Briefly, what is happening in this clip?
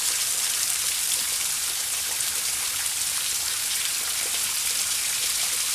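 Steady rain falling, an even hiss.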